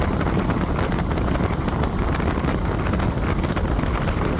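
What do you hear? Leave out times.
Wind rushing over the microphone of a moving vehicle, a steady loud rush mixed with road noise.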